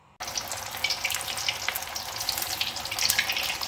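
Cauliflower florets deep-frying in hot oil in a wok: a steady sizzle with many small crackles and pops. It starts suddenly about half a second in, after a brief moment of near silence.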